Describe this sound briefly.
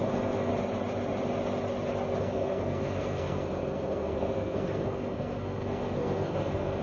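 New Holland FX 450 self-propelled forage harvester and John Deere tractor engines running steadily while chopping corn silage and filling the trailer alongside, a loud continuous machinery drone with steady engine tones.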